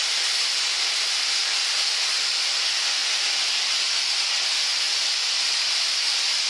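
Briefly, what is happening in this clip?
Fuse-making machine running: a steady, even whirring hiss with no rhythm or pauses.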